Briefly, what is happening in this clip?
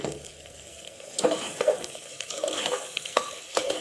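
Potato, cauliflower and soybean pieces sizzling as they fry in hot oil in a pressure cooker, with a steel ladle scraping and clinking against the pot as they are stirred.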